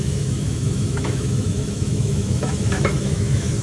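Chopped chicken and cheese sizzling on a flat-top griddle while metal spatulas scrape and clack against the griddle a few times, over a steady low rumble.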